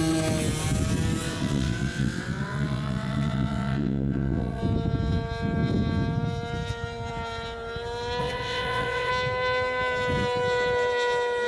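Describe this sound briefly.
10 cc nitro glow engine of a Depron RC plane running in flight, a high, buzzing propeller note.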